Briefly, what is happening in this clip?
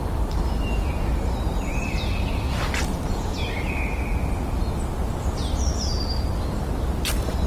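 Forest ambience: scattered short, falling bird chirps over a low steady rumble.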